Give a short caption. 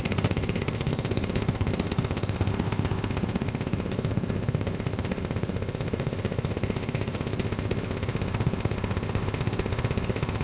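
Riding lawn tractor's 14.5 hp OHV single-cylinder engine cranked on the electric starter from cold without choke.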